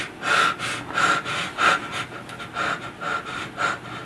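A man panting in short, quick breaths, nearly two a second, in fear and distress.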